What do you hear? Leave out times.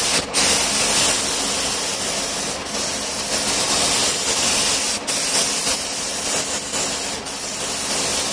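Compressed-air gravity-feed paint spray gun spraying a jet ski hull.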